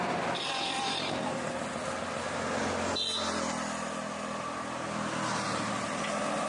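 Steady outdoor background noise resembling passing road traffic, which changes abruptly about two and a half seconds in.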